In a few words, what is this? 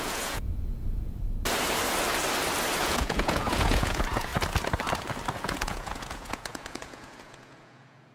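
sparks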